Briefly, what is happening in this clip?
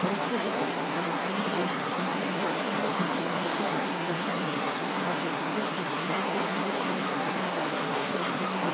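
Mountain creek water rushing over stones: a steady, even rush with no breaks.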